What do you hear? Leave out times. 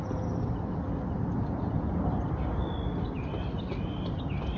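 Running footsteps on concrete stairs.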